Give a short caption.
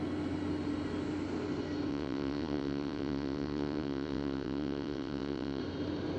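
Steady engine-like machine drone with a constant hum.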